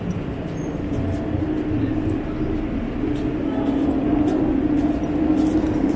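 Steady low machine hum of city ambience, growing a little louder about three and a half seconds in, with faint scattered ticks.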